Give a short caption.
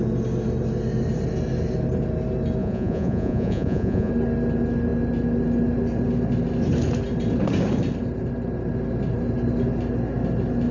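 MAZ-105 city bus under way, heard from inside.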